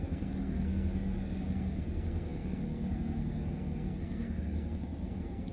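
A steady low background hum, with two faint brief clicks a little past the middle.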